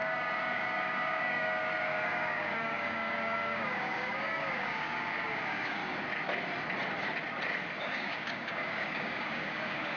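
Rotary piling rig's engine and hydraulics running with a steady whine. About four seconds in the whine dips in pitch and recovers, then the sound turns rougher, with a few light clicks.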